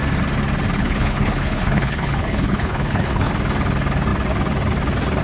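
Helicopter in flight heard from inside the cabin: a steady, loud drone of turbine and rotor noise with a thin high whine held over it.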